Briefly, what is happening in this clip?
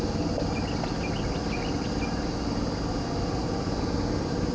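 Steady outdoor background of insects buzzing, with a few faint short bird chirps and one or two tiny clicks.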